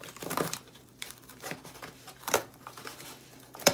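Scissors cutting through a corrugated cardboard box: several short crunching snips, the loudest near the end.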